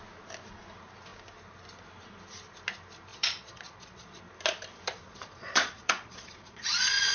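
Metal spoon knocking and scraping against stainless steel bowls in scattered clinks. About six and a half seconds in, an electric pepper mill starts grinding with a steady whirring whine.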